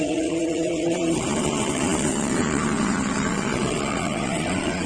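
Fishing boat's engine running steadily while under way, with a rushing noise of water and wind; the engine note changes about one and a half seconds in.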